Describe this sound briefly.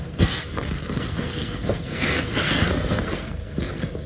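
Handling noise of a canvas backpack: fabric rustling and crinkling, with scattered light clicks and knocks.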